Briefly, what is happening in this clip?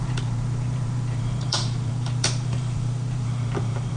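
A few light clicks and taps as small figurines are handled and set down on a wooden desk.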